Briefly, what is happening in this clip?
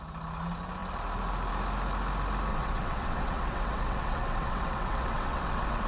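Diesel engine of a heavy earthmoving machine running steadily under work.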